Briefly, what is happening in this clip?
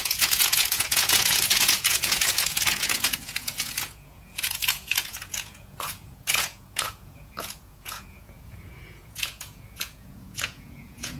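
Crinkly plastic-film wings of a kashakasha cat teaser rustling in quick swishes and crackles as the wand is flicked about.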